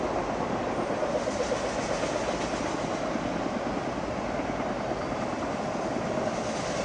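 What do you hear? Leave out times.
A freight train of autorack cars rolling steadily past, with continuous wheel and rail noise.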